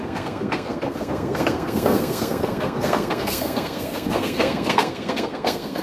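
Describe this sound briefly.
Pakistan Railways passenger train running at speed, heard from an open coach window: its wheels clack rapidly over the rail joints over a steady rumble of the running gear.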